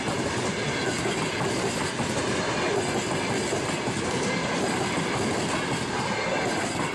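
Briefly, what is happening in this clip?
Passenger coaches of a departing Russian long-distance train rolling past at close range, their wheels running steadily over the track.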